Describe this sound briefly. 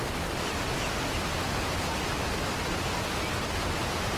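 Steady outdoor nature ambience: an even, unbroken rushing noise with no distinct calls or events.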